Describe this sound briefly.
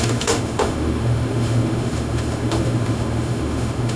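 Shaving brush working lather over the face: a soft patter of small clicks and crackles from the bristles and lather.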